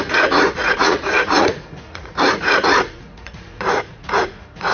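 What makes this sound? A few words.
metal file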